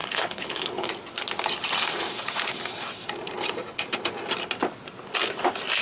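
A foil sachet of drinking-chocolate powder crinkling and rustling as it is cut open and emptied into a mug, with scattered small clicks and taps and a short hiss about two seconds in.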